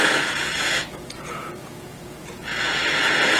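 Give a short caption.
Gentle breath blown through a mouth blowpipe into a lamp flame to solder.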